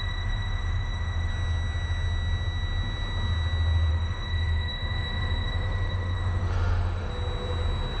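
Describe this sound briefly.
A truck cab's low-air-pressure warning buzzer sounds a steady high tone while the brake air system sits empty and waiting to build pressure.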